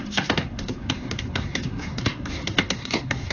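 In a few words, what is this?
metal spatula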